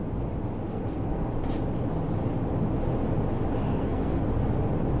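Steady low hum of a lecture room's ventilation and room noise, with a couple of faint clicks.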